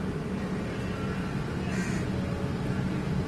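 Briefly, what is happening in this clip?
Crows cawing.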